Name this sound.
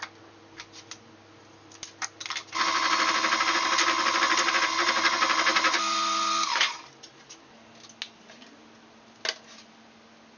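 metal lathe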